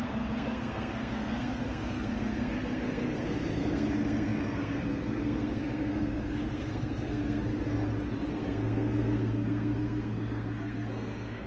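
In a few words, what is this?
car engine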